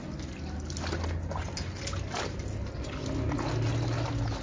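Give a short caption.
Wet clothes being scrubbed and sloshed by hand in a concrete laundry sink, water splashing and trickling in irregular strokes.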